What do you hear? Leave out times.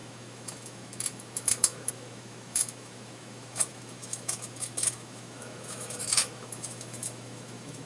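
Small metal hand tool clicking and snipping against a fishhook at close range.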